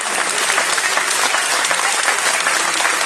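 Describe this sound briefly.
A large audience applauding continuously in a hall, a long, steady ovation with voices mixed into the clapping.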